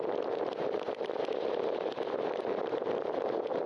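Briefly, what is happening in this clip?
Steady rushing noise of a bicycle ride along wet pavement: wind on the microphone and tyre hiss, with no distinct events.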